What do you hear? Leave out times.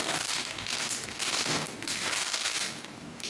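Plastic grocery wrapping and bags crinkling and rustling in irregular bursts as groceries are unpacked by hand onto a table.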